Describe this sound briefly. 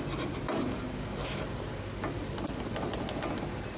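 Metal clinks and knocks as a steel steering spindle is handled and fitted into the front axle of a John Deere 400 garden tractor.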